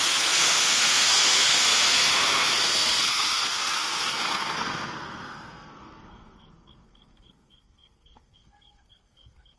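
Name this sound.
rocket motor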